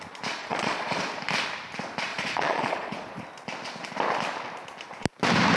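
Fireworks going off: scattered firecracker bangs and crackling, then a sharp crack about four and a half seconds in, followed at once by a much louder blast that echoes and fades away.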